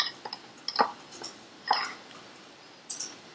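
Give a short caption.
Metal fork clicking against a ceramic bowl while coating a chocolate ball in melted chocolate.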